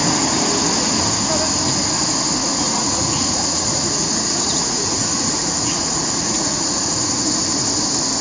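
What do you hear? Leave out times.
Steady, high-pitched drone of an insect chorus in roadside scrub, unbroken throughout, over a faint low rumble.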